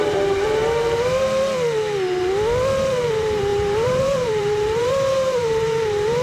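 Brushless motors of a 5-inch FPV racing quadcopter (DYS Samguk 2306 2250KV) whining steadily, the pitch rising and falling about once a second as the throttle is worked. Near the end the whine drops sharply as the motors spool down.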